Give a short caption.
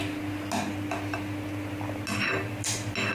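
Metal spoon clinking against a glass bowl while scooping pieces of cucumber in sweetened milk, with mouth sounds of eating: a dozen or so sharp clicks.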